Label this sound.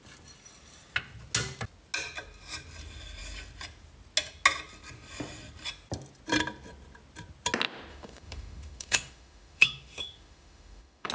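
blowtorch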